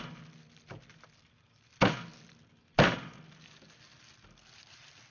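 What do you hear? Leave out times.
A meat cleaver chopping a roasted chicken into pieces on a thick wooden chopping block.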